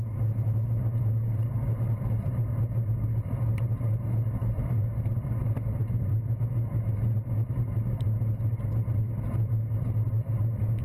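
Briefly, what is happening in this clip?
Steady, loud rumble of wind and road vibration picked up by a handlebar-mounted GoPro Hero 2 in its housing while cycling on wet pavement.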